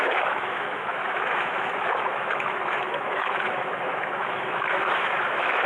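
Sea water sloshing and splashing against the hull of a small fishing boat on choppy water, with a handful of short louder splashes.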